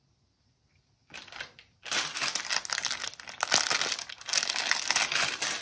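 Plastic sweets packet, a bag of Milkybar Mini Eggs, crinkling as it is handled. A few faint ticks come first; the crinkling starts about a second in and is loud from about one and a half seconds in.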